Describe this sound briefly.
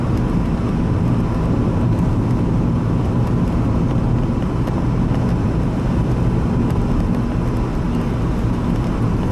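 Steady engine and road noise of a car driving along, heard from inside the car's cabin.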